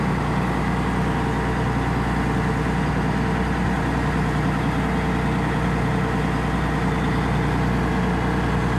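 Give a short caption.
A fishing boat's engine running steadily under way, a loud low drone with a steady hum of tones above it, mixed with the rush of the wake.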